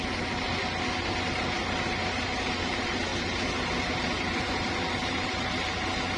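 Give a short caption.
Band sawmill running steadily as a large log is carried through the blade, a constant machine drone with a steady high whine.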